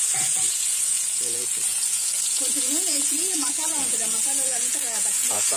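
Spice-marinated chicken pieces sizzling in oil on a flat griddle (penam) over a wood fire, a steady frying hiss. Tongs move the pieces, and a person's voice breaks in a few times, most strongly near the end.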